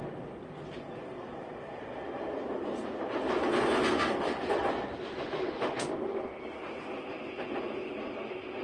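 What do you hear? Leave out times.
Tokyu 3020 series electric train heard from inside the car while running: a steady rolling rumble that swells and falls.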